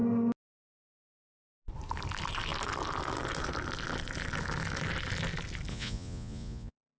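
Thick blended milkshake being poured from a plastic blender jar into a glass: liquid splashing and pattering into the glass with many small splats, starting about one and a half seconds in and lasting about five seconds before cutting off suddenly.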